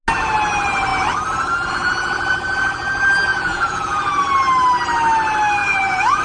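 Police siren wailing in long slow cycles: the tone falls slowly, then sweeps quickly back up, twice, over a rapid pulsing tone. It starts abruptly a moment in.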